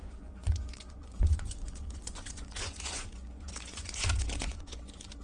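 Foil wrapper of a 2023-24 Elite basketball card pack being torn open and crinkled, in several irregular bursts, as the cards are pulled out.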